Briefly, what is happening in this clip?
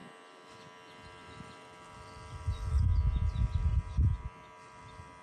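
Electric hair clippers running with a steady buzzing hum while cutting hair.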